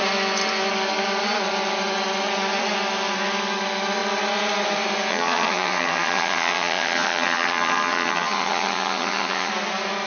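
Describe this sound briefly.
Quadcopter drone hovering overhead, its electric rotors giving a steady buzzing hum that holds one pitch.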